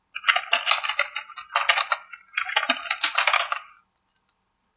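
Fast typing on a computer keyboard: quick flurries of key clicks, three in a row, stopping about three and a half seconds in and starting again near the end.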